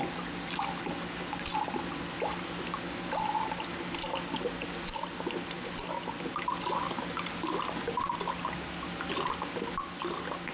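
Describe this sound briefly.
Water poured from a bottle into a glass tumbler, trickling and splashing with many small, irregular drips.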